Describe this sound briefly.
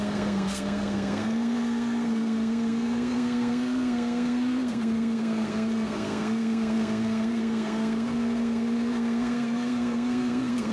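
Citroën C2 R2 rally car's four-cylinder engine held at high revs, heard from inside the car, its pitch stepping slightly down and up a few times as it drives a snowy special stage.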